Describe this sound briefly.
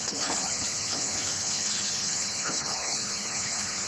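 Potato and paneer pieces sizzling steadily as they fry in oil in a metal kadai.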